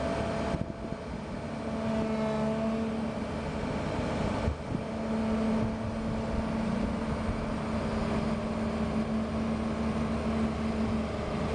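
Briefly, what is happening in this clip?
1997 Case IH 2188 combine's diesel engine running steadily.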